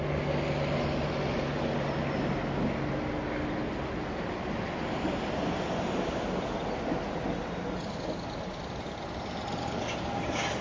Black River, South Haven, Michigan, USA - Black River
Ambient recording from packraft while floating the Black River towards Gerald Ford Freeway.